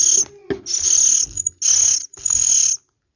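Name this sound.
myna chick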